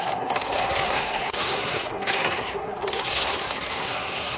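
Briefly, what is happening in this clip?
A wood lathe running while a gouge cuts into a spinning bark-covered log blank: a steady motor hum under continuous scraping.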